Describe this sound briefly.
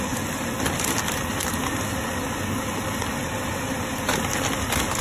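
Pan of spaghetti in tomato sauce cooking on a gas hob, giving a steady, even noise throughout.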